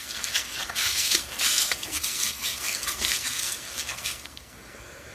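Clear plastic packaging crinkling and rustling in the hands as a small item is unwrapped, in irregular crackles that stop about four seconds in.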